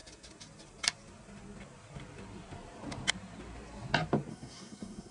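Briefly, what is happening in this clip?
Small metal clicks and ticks from a screwdriver turning the pivot screw of a bicycle bell's brass thumb lever mechanism.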